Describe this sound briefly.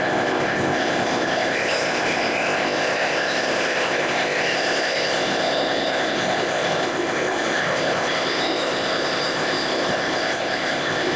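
A drone's electric motors and propellers whining steadily, heard close up from its onboard camera. Several tones run together and drift in pitch now and then as the motor speed changes.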